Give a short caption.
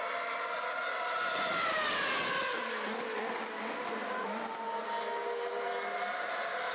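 Formula One cars' 2.4-litre V8 engines at high revs, passing at speed down the main straight.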